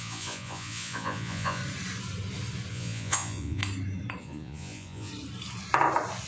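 Steel spoon stirring and scraping poha (flattened rice) in a glass bowl, with a few sharp clinks of spoon on glass. Water is poured in partway through and the poha is stirred to wash it. The sound cuts off suddenly near the end.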